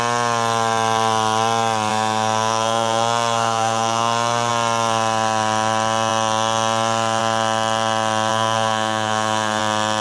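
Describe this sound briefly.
Stihl two-stroke chainsaw running at steady high revs under load as it rips lengthwise through a coconut palm trunk, its pitch dipping briefly a few times as the bar bites harder.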